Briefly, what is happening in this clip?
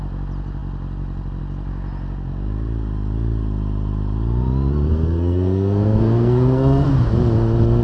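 Sport motorcycle engine running at a low steady note.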